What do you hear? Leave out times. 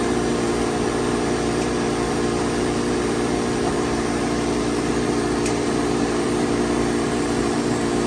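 Gold Medal Econo Floss cotton candy machine running, its spinner head motor giving a steady hum over an even whirring noise as it spins sugar into floss.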